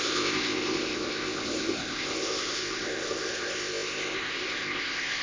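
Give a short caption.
InSinkErator garbage disposal running loud and steady, grinding ice cubes with a thin stream of cold tap water. This is the ice trick on a slow-running disposal: the ice is scouring grease and gunk out of the grinding chamber.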